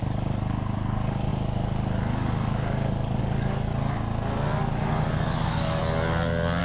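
Husqvarna 701's single-cylinder engine running while riding, the engine note steady at first, then climbing from about four and a half seconds in as the bike speeds up and dropping away just before the end. Wind noise runs underneath.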